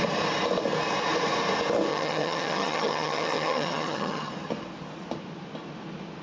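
Electric hand mixer running, its beaters creaming unsalted butter in a stainless steel bowl with a steady motor whine. About four seconds in it turns much quieter.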